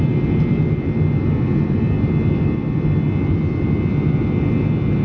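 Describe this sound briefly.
Airbus A320-200's jet engines heard inside the cabin over the wing as the airliner taxis: a loud, steady jet drone whose engine tones climb slowly.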